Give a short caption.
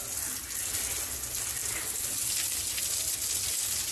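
Water from a hose spraying onto a bicycle's rear cassette and wheel, rinsing off degreaser: a steady hiss of spray and splashing.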